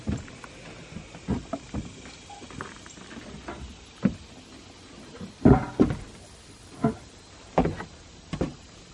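Irregular short knocks and clicks, a few close together at times, with the loudest about five and a half seconds in.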